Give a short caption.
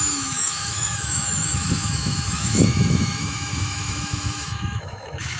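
Electric motors and gearboxes of a Huina radio-controlled toy excavator whining as the boom, arm and bucket move.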